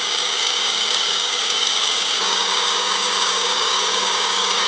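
Electric mixer grinder running at high speed, blending chopped carrot, orange pieces, ice cubes and water into juice in its jar. The motor sound is steady, with a low hum joining about halfway through.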